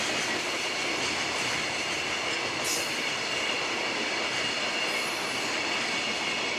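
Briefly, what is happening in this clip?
A JR Freight EF210 electric locomotive and a long train of container wagons rolling past on the track.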